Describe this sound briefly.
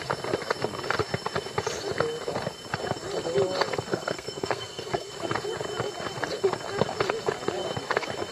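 Quick, irregular footsteps and jostling of a group moving along a paved road, with a steady patter of knocks from the handheld camera, and indistinct voices of the group talking among themselves.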